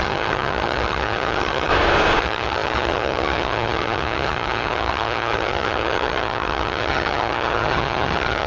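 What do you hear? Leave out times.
ANA Airbus A321 jet airliner's engines running steadily as it rolls out along the runway after landing, with a faint steady whine over the jet noise.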